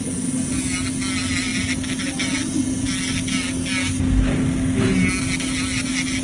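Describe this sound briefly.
Electric nail drill (e-file) running steadily with a constant hum, its bit filing an artificial nail.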